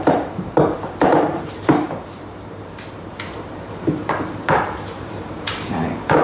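Rolling pin clunking and rolling on the kitchen bench as balls of bun dough are rolled into ovals: a run of irregular knocks, with a lull in the middle.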